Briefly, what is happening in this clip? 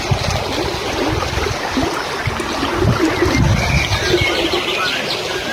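Water running steadily along a narrow concrete irrigation channel, with birds chirping faintly and occasional low thuds.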